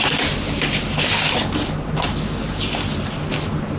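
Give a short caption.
Paper being handled.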